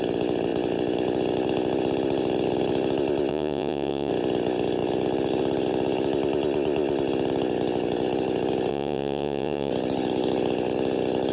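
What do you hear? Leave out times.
Stihl MS261C two-stroke chainsaw with a modified muffler, freshly assembled, idling steadily on its own.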